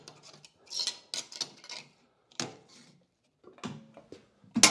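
Small aluminium part and a narrow clamping leaf being set up on a magnetic sheet-metal brake: a series of light metal clicks and clacks, with one louder clunk near the end.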